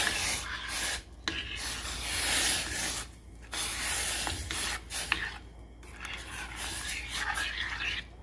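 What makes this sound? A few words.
spoon stirring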